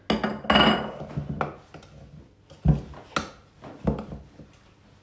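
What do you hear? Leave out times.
Metal spoon clinking and knocking against a plastic jug as dry baking ingredients (flour, baking powder, vanilla sugar) are spooned in and stirred by hand.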